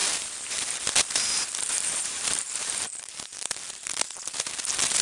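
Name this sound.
impact wrench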